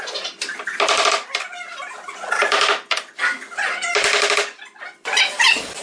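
Repeated bursts of rapid knocking on wood, about five in all, spaced roughly a second and a half apart, as turned pine table legs are driven into a round table frame.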